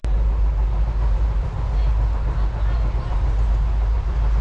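Indian passenger train running, heard from inside the carriage: a steady, loud low rumble with rattling noise.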